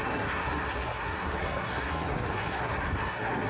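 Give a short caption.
Jet noise from a wide-body airliner's engines.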